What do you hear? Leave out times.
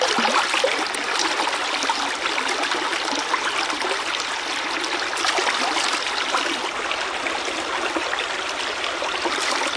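Shallow stream running over rocks, with small splashes and sloshes from hands rinsing food in the water.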